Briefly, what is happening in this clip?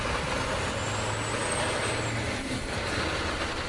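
Truck engine running steadily: a loud, even rumble with a low hum under a hiss.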